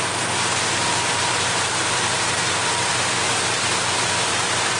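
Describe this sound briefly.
Steady rushing noise of rain-swollen waterfalls and heavy rain, with the low hum of a boat's engine beneath it.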